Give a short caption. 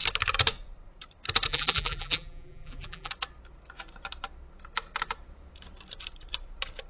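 MageGee MK-Star tenkeyless mechanical keyboard with Jixian Red switches being typed on fast: a dense clatter of keystrokes.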